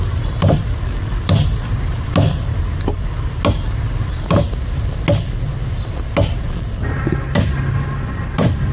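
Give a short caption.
Chopping into wood.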